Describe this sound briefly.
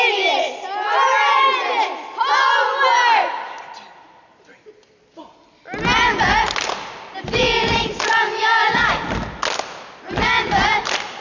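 A group of primary-school children reciting a poem together in unison, loud and emphatic.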